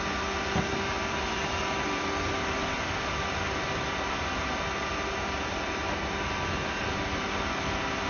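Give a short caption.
Roomba robot vacuum running, its motors and suction fan giving a steady whirring hiss with several constant tones, picked up from on top of the machine.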